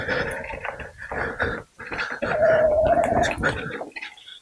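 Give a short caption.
A mountain-bike rider breathing hard and panting while pedalling.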